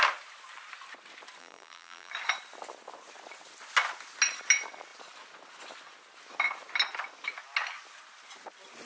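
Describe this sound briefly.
Fired Hagi ware pottery clinking and knocking as pieces are handled and set down while the kiln is unloaded: a scattered series of sharp, briefly ringing clinks.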